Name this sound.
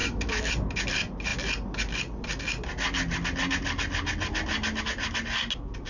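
sanding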